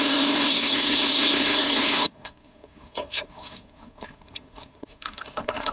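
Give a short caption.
Belt grinder running with a steel blade, cut from an old saw blade, pressed against the abrasive belt.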